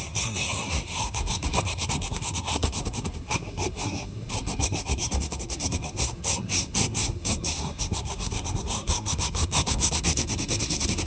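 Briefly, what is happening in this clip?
Coloured pencil shading on paper: faint, rapid scratchy strokes going on throughout.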